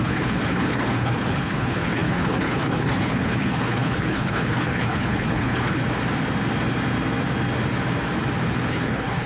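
Steady rushing background noise with a faint low hum that does not change.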